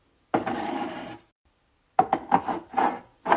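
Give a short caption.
Canisters and small glass jars being set down and slid on a cabinet shelf.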